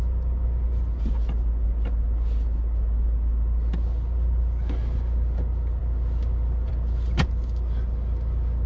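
Four-cylinder MK5 Toyota Supra's 2.0-litre turbo engine idling, heard from inside the cabin as a steady low hum. A few sharp clicks fall over it, the loudest about seven seconds in.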